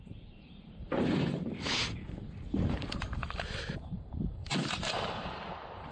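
A shotgun fired once, a sharp crack with a short echo about three-quarters of the way through, with a second shot right at the very end. Before the shots come a few short rustling thumps.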